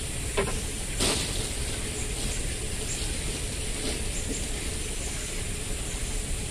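Steady high-pitched buzz of an insect chorus in the pond-side vegetation over a faint outdoor hiss, with a couple of faint ticks about a second in.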